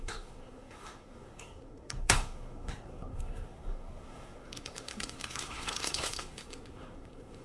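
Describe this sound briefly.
Stiff, crinkly nylon of a sleeping mat and its stuff sack being handled and unrolled. It comes as two long stretches of rapid crackling.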